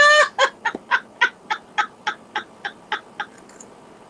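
A woman laughing hard: one loud high whoop, then a run of short "ha" bursts, three or four a second, that trail off and grow fainter.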